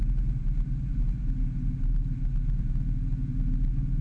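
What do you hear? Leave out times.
A 150-horsepower outboard motor running at steady speed, pushing the boat along: a steady low drone.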